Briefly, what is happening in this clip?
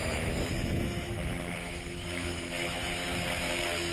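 Gaui X5 electric radio-controlled helicopter in flight: a steady whine from the motor and main rotor.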